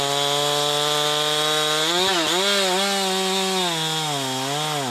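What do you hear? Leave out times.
Two-stroke chainsaw held at full throttle while cutting deep into a thick jambu trunk, its pitch wavering as the chain bites.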